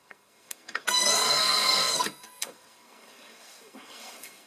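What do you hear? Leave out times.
Old metal lathe boring out the inside of a ring held in its chuck: a steady cutting noise with a high whistling tone.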